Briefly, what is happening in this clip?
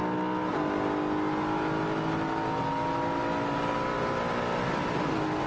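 BMW M3 engine heard from inside the cabin under hard acceleration.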